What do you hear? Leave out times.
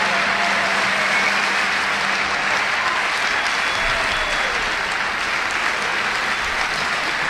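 A concert audience applauding steadily after a piece.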